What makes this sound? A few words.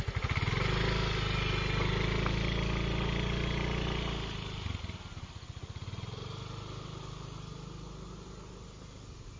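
motor scooter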